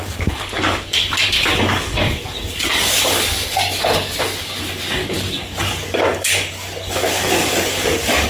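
Plastic bag rustling and small plastic pipe fittings clicking as they are handled and set down on a tiled floor, with one sharp click about six seconds in.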